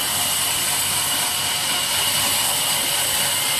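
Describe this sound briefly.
Sawmill band saw running and ripping a wattle log lengthwise: a loud, steady mechanical noise with a high-pitched whine.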